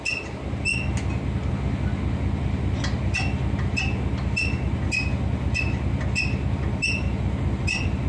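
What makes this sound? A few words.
brake adjuster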